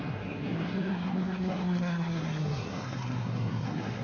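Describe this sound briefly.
Supermarine Spitfire's V12 piston engine and propeller in a low display flypast.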